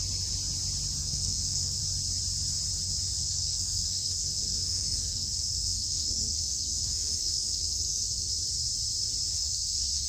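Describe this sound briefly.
Steady, high-pitched chorus of insects, a continuous shrill buzz that holds an even level.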